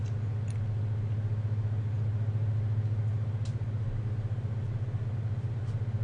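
Industrial sewing machine running with a steady hum while it slowly stitches vinyl binding onto the edge of thick, heavy car carpet.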